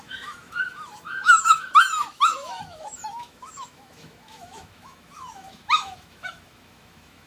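Eight-week-old Siberian Husky puppies whining and yipping in short, rising and falling calls, busiest and loudest about one to two seconds in, with one sharp yip about five and a half seconds in before they fall quiet near the end.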